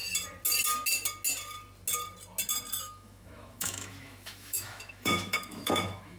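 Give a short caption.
A metal whisk clinks and taps against a stainless steel mesh sieve and steel pot in short clusters.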